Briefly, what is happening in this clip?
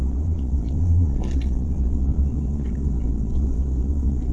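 Steady low rumble inside a car cabin, with a few faint clicks from a plastic fork and container.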